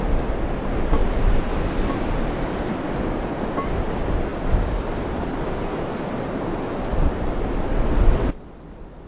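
Strong wind, about 50 km/h, rushing through the trees, with gusts rumbling on the microphone. The rush cuts off abruptly about eight and a half seconds in.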